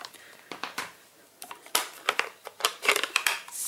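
Clicks and taps of hard plastic craft supplies handled on a tabletop: a small clear stamp on an acrylic block and an ink pad case being picked up, moved and set down. A few faint ticks at first, then a quick run of sharper clicks from about one and a half seconds in.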